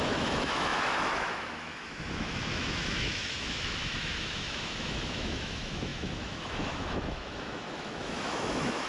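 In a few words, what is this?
sea waves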